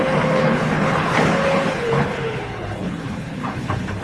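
Four-wheel-drive engine revving hard and holding high revs under load during a tow recovery of a pickup stuck in floodwater, easing off a little about one and a half seconds in.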